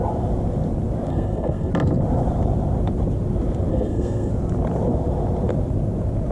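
Steady low rumble on the microphone, with a sharp knock about one and a half seconds in and a few faint clicks later, as a fishing rod and spinning reel are handled in a plastic kayak.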